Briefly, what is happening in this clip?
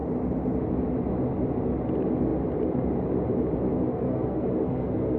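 Bombardier Dash 8 Q400's Pratt & Whitney PW150A turboprop engine and propeller running while taxiing, heard from inside the cabin.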